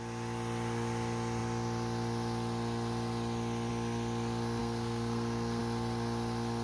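Firman FKS16 battery knapsack sprayer's 12 V diaphragm pump running steadily with a hum, with the hiss of the nozzle spraying a fine mist. It gets louder about half a second in, then holds steady at full pressure on its newly fitted 9 Ah battery.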